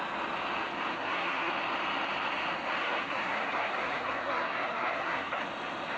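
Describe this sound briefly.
Handheld butane torch burning with a steady hiss as its flame heats the quartz banger of a dab rig.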